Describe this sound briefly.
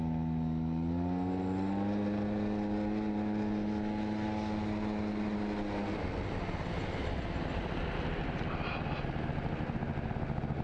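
Honda Dio 27 scooter's small two-stroke engine pulling under throttle.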